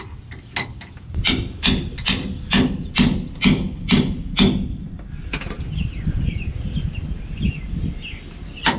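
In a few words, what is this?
wrench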